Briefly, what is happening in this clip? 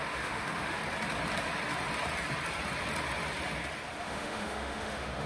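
O gauge model freight cars rolling past on three-rail track, a steady rolling clatter of their wheels.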